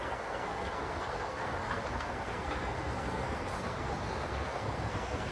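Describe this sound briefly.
Steady rushing noise of wind in a snowstorm.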